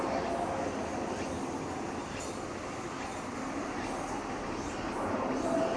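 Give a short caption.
Distant aircraft engine noise at an air base.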